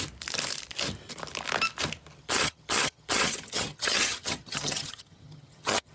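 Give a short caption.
Hands squeezing and poking slime.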